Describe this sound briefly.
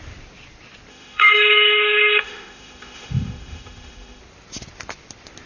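Dutch telephone ringback tone heard on the calling line.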